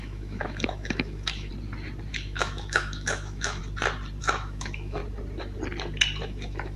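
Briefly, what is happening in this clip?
Close-miked mouth chewing of rice and chicken curry eaten by hand.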